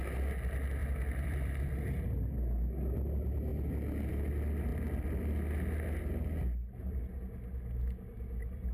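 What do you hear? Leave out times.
Boat propeller drives turning under power, heard from underwater.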